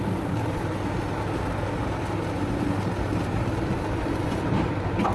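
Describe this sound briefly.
Eggplant and tomatoes charring directly over a gas stove flame on a wire grill rack: a steady hum, with scattered clicks and crackles from the vegetables being turned on the metal rack.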